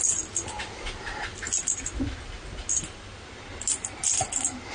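Small bell in a ball-on-a-string cat toy jingling faintly in several short bursts as the ball is swung and batted by the cats' paws.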